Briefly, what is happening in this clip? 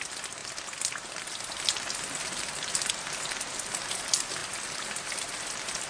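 Steady rain falling on a puddle and leaves.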